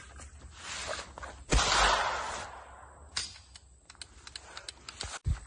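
An AR-15 with a CMMG .22 LR conversion kit fires a single .22 LR shot that rings on for about a second. A second, shorter crack follows about a second and a half later, then a few light clicks and a dull thump from handling the rifle.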